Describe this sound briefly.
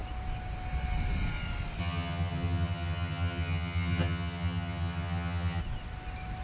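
Blade 180 CFX micro RC helicopter flying some way off: its brushless motor and rotors give a steady thin whine that wavers slightly in pitch as it manoeuvres, over a low rumble of wind on the microphone.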